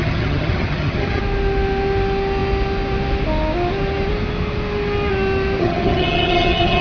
National Chiang Kai-shek Memorial Hall - Square the night
An old man is practicing saxophone playing, Sony PCM D50 + Soundman OKM II
Zhongzheng District, Taipei City, Taiwan, 27 September 2013